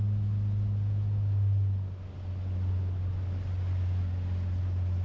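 Boat's outboard motor running at a steady cruising speed, a strong low hum over the rush of water past the hull. The engine note drops briefly about two seconds in, then settles again.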